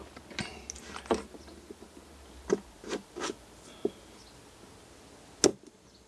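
Small clicks and rubbing from handling wires and a three-port plastic lever connector as a wire is pushed in, with a scatter of short clicks, the sharpest about five and a half seconds in.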